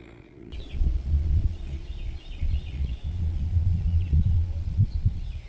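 Outdoor garden ambience starting about half a second in: small birds chirping over a low, uneven rumble.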